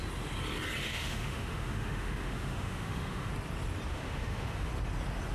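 City street traffic: motor scooters passing close by, a steady rumble of engines and tyres, with one passing a little louder about half a second in.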